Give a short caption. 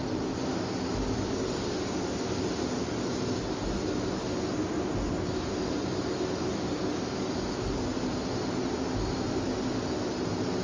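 Gravity-feed air spray gun hissing steadily as it sprays coating onto a small replica, over the constant hum of a spray-booth extraction fan.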